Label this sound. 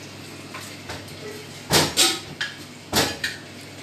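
dough slapping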